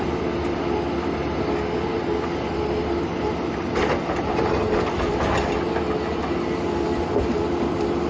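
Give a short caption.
John Deere forwarder's diesel engine and hydraulics running steadily under load while its crane works logs, with a few sharp knocks.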